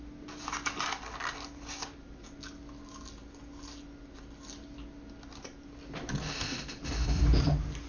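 Crinkling of a paper McDonald's fry carton as fries are picked out and eaten, with small clicks and handling noises. Near the end, louder rustling and a dull thump as the body shifts forward in the chair.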